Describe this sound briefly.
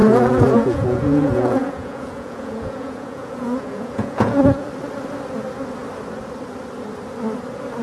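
Honeybees buzzing in a steady hum over an open hive full of bees. The pitch wavers and swells as a bee flies close past the microphone, and there are a few light clicks.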